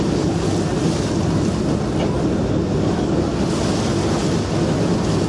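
Passenger ferry under way: a steady low rumble with water rushing along the hull and wind buffeting the microphone.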